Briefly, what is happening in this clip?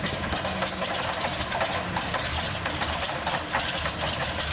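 Pratt & Whitney R-1830 Twin Wasp 14-cylinder radial aero engine from a B-24 Liberator running on a ground test stand with its propeller turning.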